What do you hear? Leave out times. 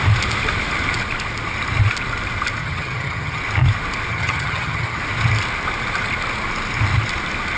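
Kayak paddling on calm water: a double-bladed paddle stroking steadily.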